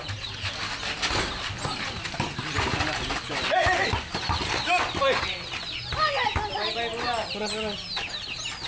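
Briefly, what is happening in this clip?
A basketball being played on a dirt court: the ball thuds now and then as it is dribbled and shot, with a few shouts from the players. Under it runs a constant high chirping of birds.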